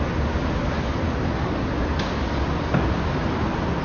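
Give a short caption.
Steady city traffic noise rising from the street far below, a constant wash with a heavy low rumble and a few faint ticks.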